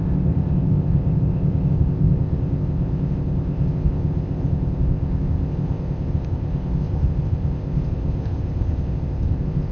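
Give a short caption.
Airliner's jet engines heard from inside the passenger cabin while taxiing: a steady low rumble with a constant hum.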